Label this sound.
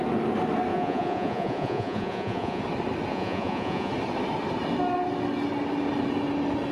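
train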